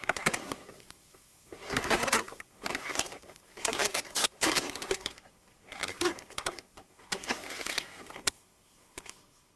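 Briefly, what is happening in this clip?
Onboard-microphone audio from an Axial SCX10 Deadbolt RC crawler sent over a 5.8 GHz analog FPV link.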